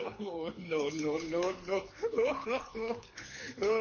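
Metal spoons clinking and scraping on plates as food is eaten, with a voice on long, wavering pitched notes running over it.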